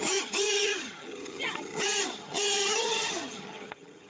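Modified Picco Boost .28 nitro engine on an EFRA 2041 tuned pipe, in its first tanks of fuel, revving hard several times: a high whine climbs, holds briefly, then falls away as the throttle is let off. A sharp click near the end.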